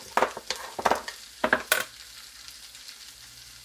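Hash brown potatoes sizzling in a cast iron skillet, a faint steady hiss. A few sharp knocks and clatters of handling in the first two seconds are the loudest sounds.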